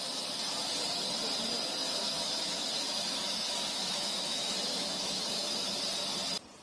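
Steam locomotive BR Standard Class 7 'Britannia' No. 70013 venting steam around its cylinders: a loud, steady high-pitched hiss with no chuffing beat. It cuts off suddenly near the end.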